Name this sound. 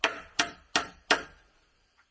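tool striking wood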